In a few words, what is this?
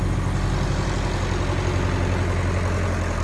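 tractor engine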